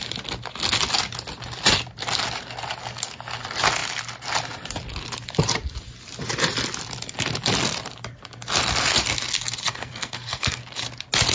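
Clear plastic zipper bags crinkling and rustling as they are handled and pulled open, with many small clicks and a sharp snap toward the end.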